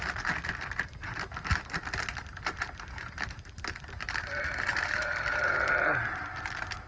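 Clear plastic wrapping around a stack of comic books crinkling and crackling as it is pulled and picked open by hand, with a longer rasping tear about four and a half seconds in.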